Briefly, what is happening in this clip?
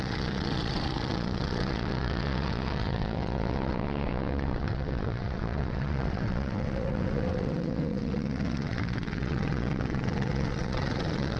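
Go-kart engine heard from onboard while racing, its pitch rising and falling as the throttle comes on and off through the corners.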